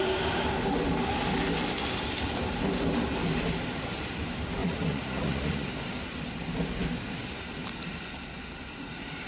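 Electric commuter train pulling away from the platform, its running noise fading steadily as it recedes.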